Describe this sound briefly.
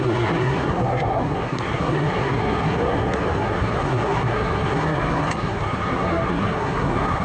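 Tri-Rail commuter train of bi-level coaches moving along the station track.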